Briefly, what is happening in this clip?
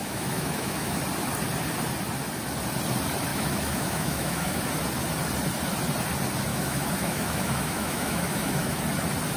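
Water rushing steadily down a shallow cascade of small falls over rock ledges.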